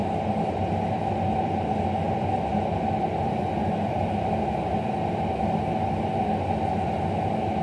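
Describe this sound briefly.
Steady background hum, even and unchanging, with no distinct footfalls or knocks.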